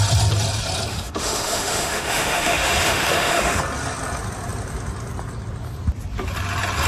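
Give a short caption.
Scotts 16-inch push reel mower cutting grass, its spinning reel whirring as it is pushed.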